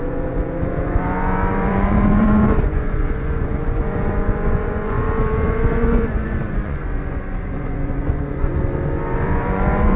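Motorcycle engine pulling hard through the gears: the revs climb, drop at an upshift about two and a half seconds in, climb again, drop once more about five and a half seconds in, then rise steadily to the end.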